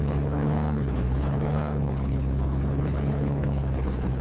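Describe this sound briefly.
Ford Econoline van's engine and exhaust, heard close to the tailpipe, revving up and easing off again and again as the van drives through soft sand, over a steady wash of tyre and road noise.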